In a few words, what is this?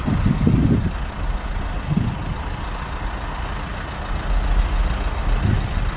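traffic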